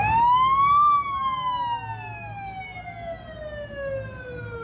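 Fire truck siren sounding one long wail: it climbs quickly to its peak about a second in, then falls slowly and steadily in pitch.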